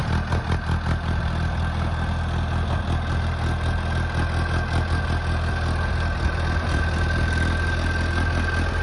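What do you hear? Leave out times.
Mahindra Arjun tractor's diesel engine running steadily as the tractor works a rotavator through weeds and soil.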